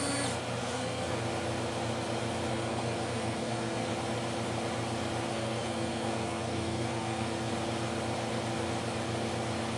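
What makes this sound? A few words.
CNC router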